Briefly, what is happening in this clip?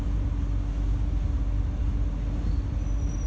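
Interior of a Kawasaki–CSR Sifang C151A metro train: steady running rumble with a constant hum as it slows into a station.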